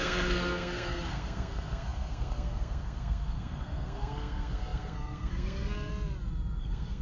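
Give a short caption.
Model paramotor's motor and propeller running, its pitch rising and falling again and again with the throttle, over a steady low wind rumble on the microphone.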